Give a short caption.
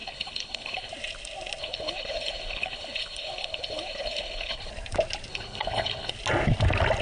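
Muffled underwater sound picked up by a snorkeller's camera.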